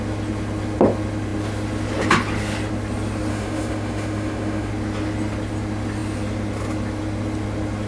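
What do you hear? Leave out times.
Steady low mechanical hum, like a fan or appliance running in a small room.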